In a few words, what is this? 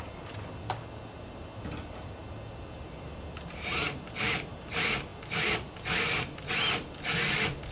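drill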